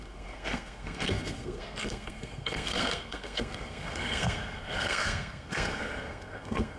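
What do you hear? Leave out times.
Irregular metal knocks, clinks and short scrapes from a bar levering a Ferguson 23C diesel's cast-iron cylinder head up off its studs, the head catching on the studs as it lifts.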